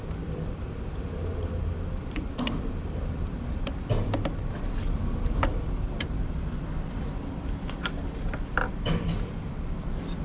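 Hand work on the fittings of a mini excavator's hydraulic main pump valve: scattered small metallic clicks and taps at irregular intervals, over a steady low rumble.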